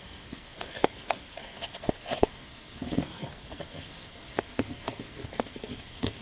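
Scattered light clicks and taps of rifle cartridges being handled in a plastic ammunition tray, with handling noise.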